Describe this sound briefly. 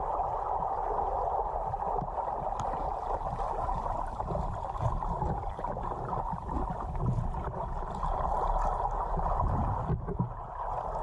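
Muffled underwater sound picked up by a camera in a waterproof housing: a steady rush of water with irregular low thuds as a spearfisher swims.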